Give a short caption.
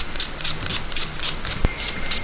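Hands rubbing peeled red onions in water in a clay bowl, with sloshing and knocks.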